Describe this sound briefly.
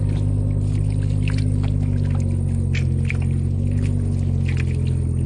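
A steady low engine drone runs throughout.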